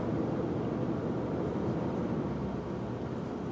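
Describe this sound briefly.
A municipal transit bus running, heard from inside the passenger cabin: steady engine and road rumble with a constant hum.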